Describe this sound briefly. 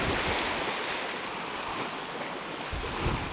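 Small waves washing onto a sandy shore.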